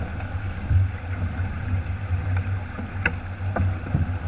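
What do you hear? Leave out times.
Steady wind buffeting the microphone and water rushing along the hull of a heeled sailing keelboat under way, with a few faint clicks scattered through.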